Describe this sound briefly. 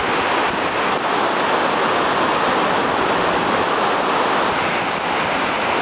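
Nevada Fall and the Merced River's whitewater below it: a loud, steady rush of falling and tumbling water.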